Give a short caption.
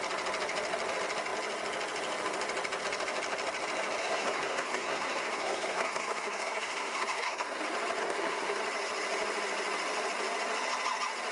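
Vintage Karger metal lathe running at about 400 RPM while a 15.5 mm twist drill in its chuck bores into a block of steel, a steady machine noise of the spindle mixed with the drill cutting.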